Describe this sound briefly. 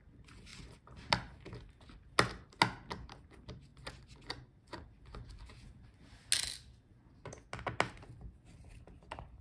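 Precision screwdriver working the small M2x5 screws that hold a laptop battery: irregular light clicks and taps of the bit and tool on the screws and case.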